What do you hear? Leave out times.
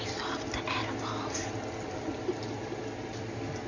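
Steady kitchen background: an even hiss over a low hum, from a fan running and food cooking on the stove.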